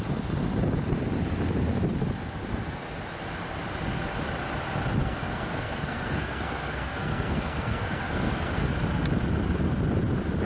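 Gusty wind rumbling on the microphone, over the low sound of a small flatbed truck towing a trailer as it drives slowly forward.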